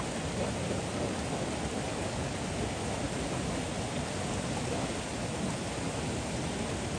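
A river in monsoon flood rushing past: a steady, even noise of fast, churning water.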